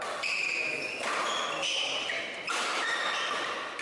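Badminton rally: a shuttlecock struck back and forth by rackets, four sharp hits about a second to a second and a half apart, each ringing on in the hall's echo over spectator noise.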